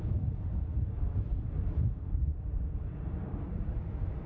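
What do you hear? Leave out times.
French Air Force C-135FR (KC-135) tanker's four CFM56 turbofan engines running at power as it passes overhead and goes away after a low approach: a loud, steady, deep rumble.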